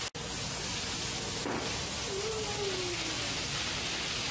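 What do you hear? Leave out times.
Water hissing steadily from a garden hose spray nozzle as it is sprayed onto a dog's coat and the wet concrete floor.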